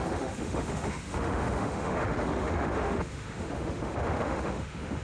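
A vehicle running along a road, with wind buffeting the microphone in uneven gusts.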